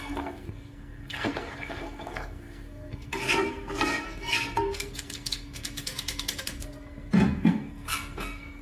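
Water poured into a large aluminium pot of chicken broth, splashing into the liquid, with a louder knock against the pot just after seven seconds in.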